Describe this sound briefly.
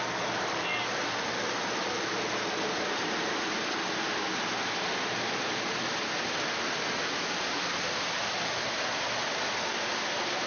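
O-gauge model trains rolling on three-rail track: a steady metallic rushing rumble of many small wheels on the rails.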